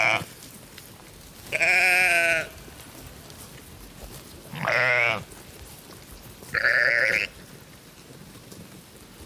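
Sheep bleating four times. Each baa is a quavering call of just under a second, and the calls come about two to three seconds apart.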